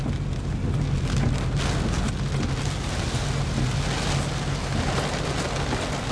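Heavy rain pelting the roof and windshield of a storm-chase vehicle, a dense steady patter of drops, with a low steady hum from the vehicle running underneath.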